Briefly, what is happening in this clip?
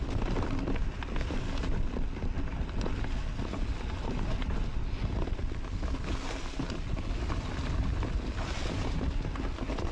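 Mountain bike descending a dirt and stone trail: tyres crunching and rattling over the ground, with frequent knocks and clatter from the bike, and a steady low wind rumble on the microphone.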